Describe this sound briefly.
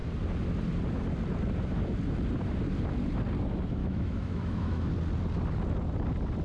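Briggs & Stratton LO206 single-cylinder four-stroke kart engine running steadily at racing speed, heard from a camera on the kart, with wind buffeting the microphone.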